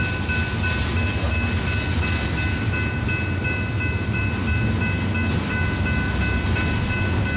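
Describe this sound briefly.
Loaded freight train's covered hopper cars rolling past at steady speed: a continuous rumble of steel wheels on rail with scattered clicks, and a thin steady high-pitched ring over it.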